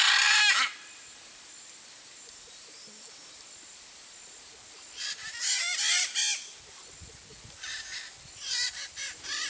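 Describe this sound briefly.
Blue-and-yellow macaws squawking in repeated bouts, some as quick rattling series.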